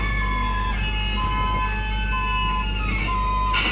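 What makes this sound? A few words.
telehandler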